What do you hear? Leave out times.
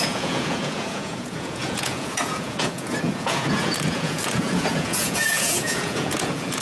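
Passenger train carriage rolling across a steel trestle viaduct: irregular clicks and knocks from the wheels and carriage over a steady rumble of rolling noise.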